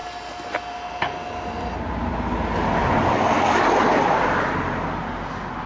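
A vehicle passing by: a rushing sound that builds to a peak a little past the middle and then fades away. Before it, a short steady whine with two sharp clicks.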